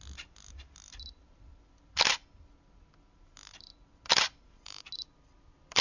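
A series of short, sharp clicks. Three louder ones come about two seconds apart, with fainter, higher-pitched clicks between them.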